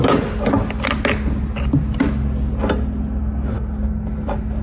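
A bent steel rod and a square knocking and clattering on a wooden workbench as the bend is laid against the square to check it. There are about seven sharp knocks over the first three seconds, then it goes quieter, with a steady low hum underneath.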